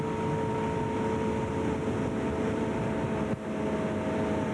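Tow boat's motorboat engine running steadily at towing speed, a constant drone.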